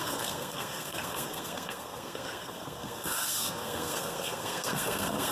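Playing cards sliding across a cloth desk mat as a deck is spread out in a ribbon and gathered up: a few soft swishes, the clearest about three seconds in and a cluster near the end.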